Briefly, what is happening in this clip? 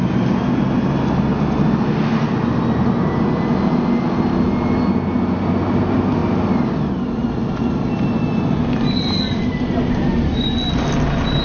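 Alexander ALX300 single-deck bus heard from inside while under way: a steady engine drone with the hoover-like whine of its Voith automatic gearbox.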